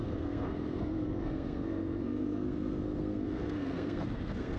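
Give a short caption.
A 2018 KTM 350 EXC-F's single-cylinder four-stroke engine running steadily as the dirt bike is ridden at speed. Its note rises and falls a little with the throttle.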